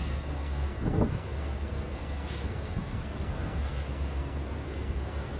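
Autorack freight cars rolling past on the track: a steady low rumble of wheels on rail, with a louder thud about half a second in and two brief, faint high-pitched squeals.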